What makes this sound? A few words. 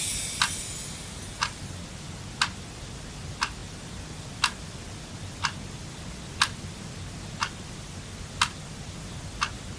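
clock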